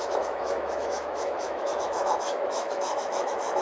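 Graphite pencil sketching on paper: quick scratchy strokes, several a second, over a steady background hum.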